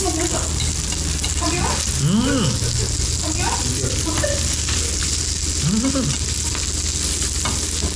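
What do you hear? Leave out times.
Pork pieces sizzling steadily on a hot Korean barbecue grill plate, with metal tongs clicking against the plate now and then as the meat is turned.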